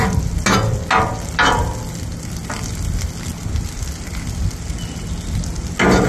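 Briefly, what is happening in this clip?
Egg sizzling on a hot Traeger Flatrock flat-top griddle.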